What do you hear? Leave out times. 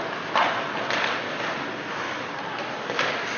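Ice hockey game sound in a rink: about five sharp cracks and thuds of sticks, puck and boards at uneven intervals, over a steady din with voices.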